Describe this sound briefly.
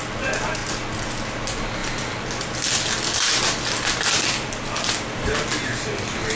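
Stiff chrome-finish trading cards being flipped off a stack one by one: short crisp swishes and clicks as card edges slide and snap against each other, coming at irregular intervals.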